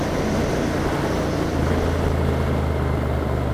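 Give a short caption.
Motorcycle engine running steadily while riding in traffic.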